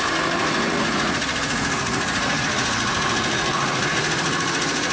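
Electric chaff cutter running under load, its blades chopping green fodder being fed in by hand, a steady fast whirring chatter.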